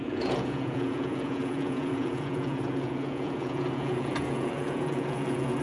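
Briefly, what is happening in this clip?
Macson 18-inch centre lathe switched on and running with a steady mechanical whir.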